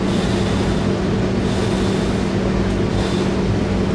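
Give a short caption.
Someone chewing a mouthful of saucy burrito.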